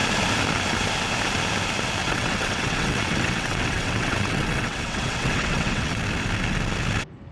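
Drag race car engine running hard, a loud steady engine-and-rushing noise with no clear pitch, that cuts off suddenly near the end to a much quieter background.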